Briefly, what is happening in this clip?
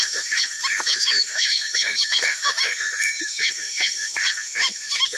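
Many short animal calls in quick succession, chirping notes with the odd curling whistle, over a steady high hiss.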